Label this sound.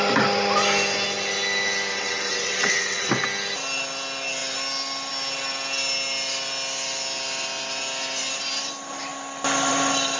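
drill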